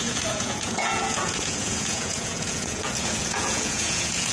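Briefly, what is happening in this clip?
A spoon stirring and scraping cooked cluster beans in a hot nonstick pan, with a faint sizzle from the pan and a handful of sharp clicks where the spoon strikes the pan.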